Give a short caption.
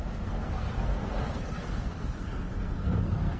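Cars and pickup trucks driving off a ferry one after another, engines and tyres passing close, over a low wind rumble on the microphone.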